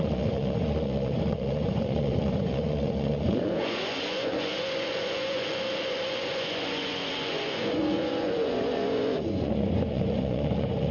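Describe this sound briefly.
Supercharged V8 funny car engine running loudly at idle, heard right beside the blower.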